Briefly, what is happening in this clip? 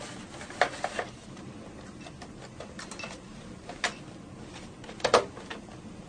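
Scattered clicks and knocks of the front cover of an Eaton Series NRX power circuit breaker being handled and seated onto the breaker body.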